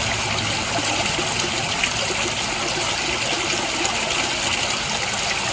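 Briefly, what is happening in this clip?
Koi pond water trickling and splashing steadily.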